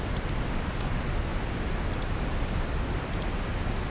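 Three light computer mouse clicks, spread over a few seconds, against faint steady hiss.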